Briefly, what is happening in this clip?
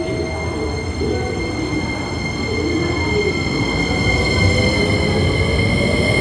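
A JR Kyushu 885 series electric express train pulling away from the platform.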